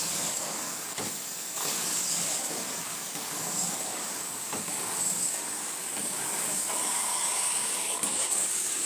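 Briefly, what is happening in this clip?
Carpet-cleaning extraction wand spraying and sucking water through carpet: a steady, loud hiss and rush of suction with a high whistle over it, swelling and dipping slightly as the wand is worked back and forth.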